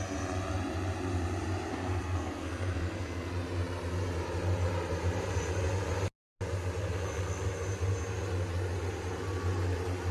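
Eighteen battery-electric propellers of a LIFT Hexa single-seat multicopter running in flight: a steady, loud buzzing hum with many overlapping tones that drift up and down as the rotor speeds change. The sound drops out briefly at the very start and again just before six and a half seconds in.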